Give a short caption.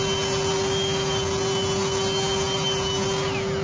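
Power sander running against fresh plaster.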